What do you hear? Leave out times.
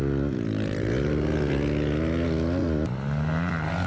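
Small pit bike engine revving hard and dropping off again and again as the bike accelerates, shifts and slows for corners.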